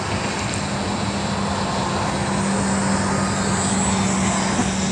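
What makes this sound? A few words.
model airplane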